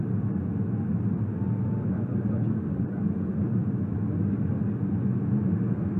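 A light aircraft's engine and propeller running as a steady low drone, heard from inside the cockpit.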